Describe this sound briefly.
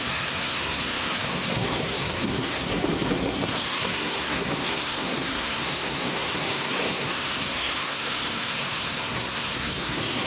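Heavy rain pouring steadily in a thunderstorm.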